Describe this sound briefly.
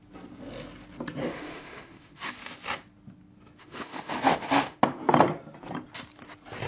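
Old green baize drawer lining being torn and peeled off the wood by hand, in several noisy bursts.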